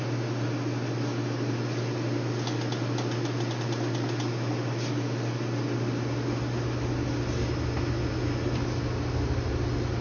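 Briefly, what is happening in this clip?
Steady mechanical hum of café appliances and ventilation, with a few faint clicks and knocks of things being handled.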